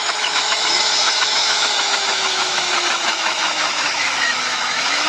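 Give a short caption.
Magnetic drill press running with its cutter boring into a thick steel plate: a steady motor whine over grinding cutting chatter.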